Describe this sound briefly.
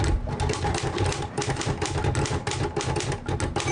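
Keys of a Royal KMM manual typewriter struck in a quick, uneven run of clacks as a line is typed onto a small card.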